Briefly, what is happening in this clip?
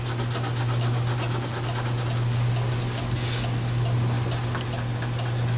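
Wax crayon scribbling on paper in quick, continuous back-and-forth strokes.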